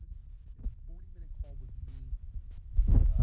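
A low rumbling hum between the host's sentences, with faint voice traces in the middle and a loud low-heavy burst near the end as his voice comes back in.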